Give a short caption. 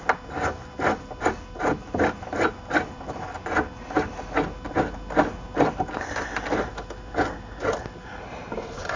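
Ball-end T-handle hex key turning greased bolts down into the clip nuts of an aluminum rock slider.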